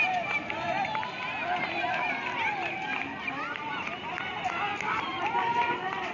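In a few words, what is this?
crowd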